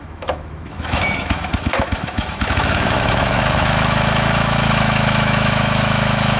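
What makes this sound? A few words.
tiller engine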